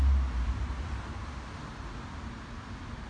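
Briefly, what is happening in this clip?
Outdoor city background.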